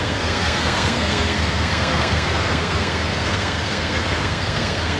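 Steady rush of sea water churning past the hull of a moving boat, with wind on the microphone and a low engine rumble underneath.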